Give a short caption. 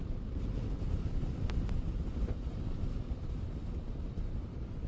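Wind rumbling on the microphone over the steady running of a Honda ADV150 scooter's single-cylinder engine and its tyres on the road, cruising at city speed. A few faint ticks stand out now and then.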